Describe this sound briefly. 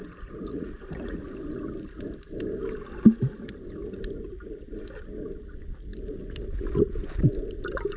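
Underwater sound picked up by a submerged camera: a muffled, steady wash of water noise with faint scattered clicks and a few dull thumps.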